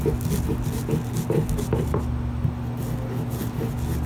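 Stone metlapil crushing cacao beans against a stone metate in short, quick strokes, about four a second, breaking the beans into small pieces.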